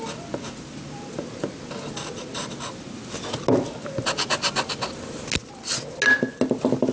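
A pencil being sharpened in a pencil sharpener: bursts of rapid, rhythmic scraping strokes starting about two seconds in, broken by a few sharp clicks, the loudest about three seconds in.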